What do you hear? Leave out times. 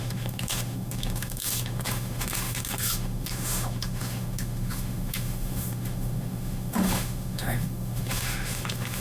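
Close-mouthed chewing and crunching of an apple snack.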